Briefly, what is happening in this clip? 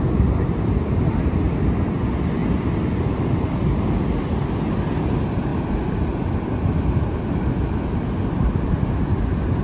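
Falcon Heavy's launch rumble heard from many miles away: a steady low rumble with no distinct events, mixed with wind on the microphone.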